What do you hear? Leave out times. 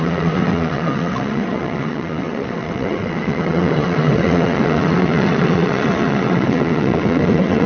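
NJ Transit Multilevel bilevel passenger coaches rolling past, their wheels clicking over the rail joints.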